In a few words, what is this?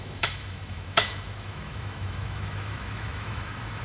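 door knocker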